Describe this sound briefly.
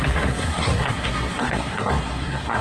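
A car rolling slowly over rough gravel ground, heard from inside the cabin: a steady low rumble of engine and tyres with irregular clicks and knocks.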